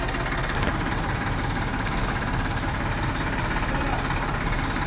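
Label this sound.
engine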